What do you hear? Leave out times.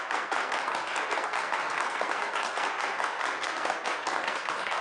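A group applauding.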